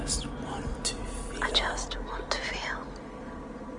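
Several whispering voices overlapping in a layered collage, breathy and hissing, with no clear words, over a low steady hum.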